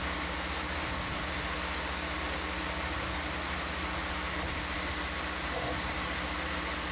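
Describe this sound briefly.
Steady electrical hum and hiss on the control-room audio feed, with a few faint brief sounds scattered through.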